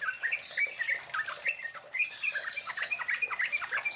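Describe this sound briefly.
Yellow-vented bulbul singing in fast, continuous chattering rolls of quick rising and falling notes.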